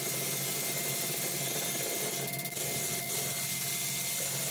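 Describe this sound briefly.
Electrostatic powder coating gun hissing as it blows a cloud of powder onto small hanging sheet-metal parts, over a steady hum with a high whine from the coating booth.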